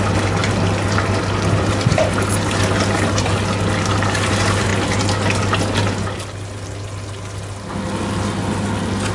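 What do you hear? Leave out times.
Steady sizzling from a steel pot of mutton and zucchini cooking on the hob, with a low hum underneath.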